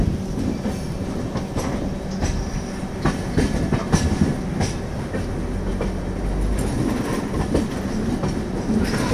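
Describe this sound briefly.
Indian Railways LHB passenger coach running at speed, heard from its open door: a steady rumble and hum with wheels clicking over rail joints.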